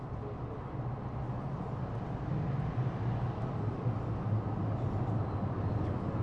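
Calgary CTrain light-rail train pulling into a street-level station platform: a steady rumble of motors and wheels on rail, with a low hum that grows stronger about two seconds in as it draws close.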